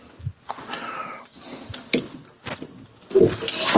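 Camera handling noise: a few small clicks and knocks, then louder rustling and bumping near the end as the camera is moved about against clothing.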